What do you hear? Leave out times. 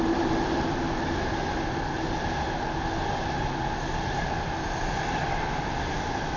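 A train going by along a platform in an underground station, with a rumble and a steady humming tone.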